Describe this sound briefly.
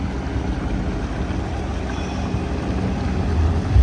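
Engine of a small passenger river boat running as it motors up the river toward and past the bridge.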